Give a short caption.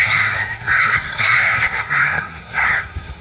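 A bird calling in a quick series of about ten short calls, over a low rumble.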